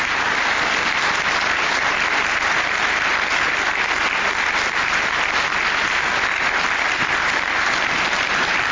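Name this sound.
crowd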